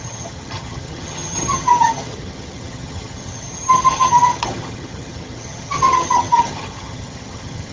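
Puppy whining faintly: three short, high whimpers about two seconds apart, each a few wavering notes. A single sharp click comes at the end of the middle whimper.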